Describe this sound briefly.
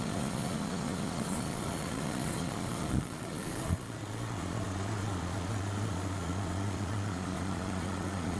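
Car engine and road noise heard from inside the cabin while driving, a steady low hum that shifts in pitch a few times.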